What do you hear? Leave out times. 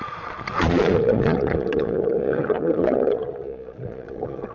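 Rider and water rushing down an enclosed water-slide tube.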